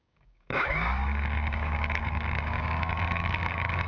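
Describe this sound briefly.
Electric motor and propeller of a Multiplex FunCub RC plane, recorded from on board.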